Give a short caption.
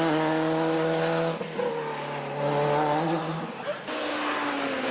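Rally car engines revving hard through the bends of a tarmac stage, their pitch climbing and dropping again and again at gear changes and lifts off the throttle.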